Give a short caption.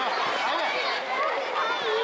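Several high voices shouting and calling out over one another, the overlapping calls of young players and spectators at a youth football match.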